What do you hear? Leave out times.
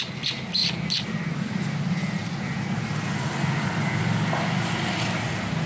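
A bird chirping.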